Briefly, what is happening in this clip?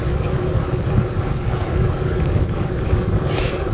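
Canyon Grizl gravel bike's tyres rolling and crackling over a gravel track, with wind buffeting the microphone; the sound changes abruptly several times.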